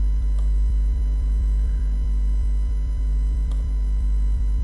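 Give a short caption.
Steady low electrical hum with fainter steady tones above it: mains hum picked up by the recording setup.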